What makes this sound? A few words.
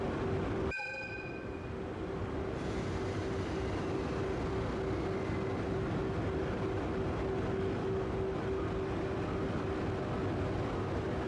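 locomotive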